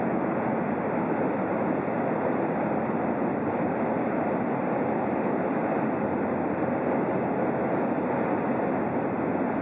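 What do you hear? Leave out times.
Steady cabin drone of a high-wing Cessna cruising: engine, propeller and rushing air heard from inside the cabin.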